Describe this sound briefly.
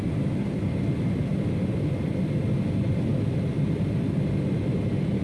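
Steady cabin noise of a jet airliner on its descent, heard from a window seat beside the engine.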